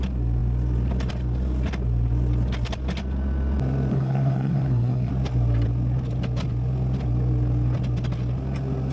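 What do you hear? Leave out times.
Excavator's diesel engine running steadily under work.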